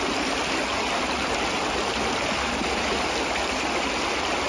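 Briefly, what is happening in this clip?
Shallow stream running over rocks: a steady rush of water.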